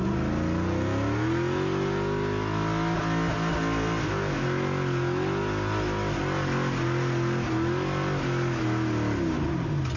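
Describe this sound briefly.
Stadium Super Truck's V8 engine under hard throttle.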